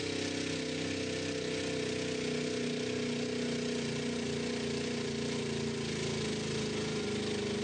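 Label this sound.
truck engine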